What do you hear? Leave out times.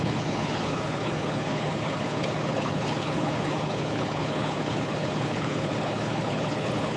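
Steady machine hum and hiss of background equipment.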